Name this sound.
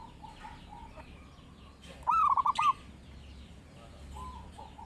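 dove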